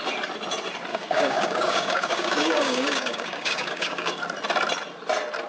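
Homemade pedal drive built from an angle grinder's gear head being pedaled, its gears and rebar propeller shaft giving a fast, steady mechanical rattle.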